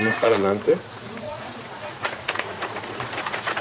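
A person speaking for about a second, then a quiet pause with a few faint clicks.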